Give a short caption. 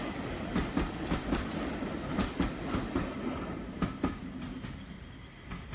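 The LNER A3 Pacific Flying Scotsman, a three-cylinder steam locomotive, passes close by with its train, its working exhaust growing louder as it nears.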